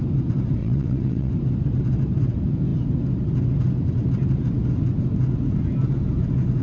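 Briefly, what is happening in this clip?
Steady cabin drone of an Airbus A330 airliner in flight, heard from a window seat: engine noise and rushing air, even and unchanging, with a strong low hum.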